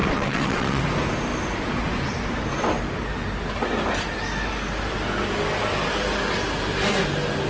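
Steady rushing machine noise with a faint low hum, easing slightly in the first couple of seconds, with a few light knocks of handling about three, four and seven seconds in.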